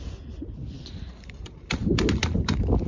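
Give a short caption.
Wind buffeting the microphone with a low rumble.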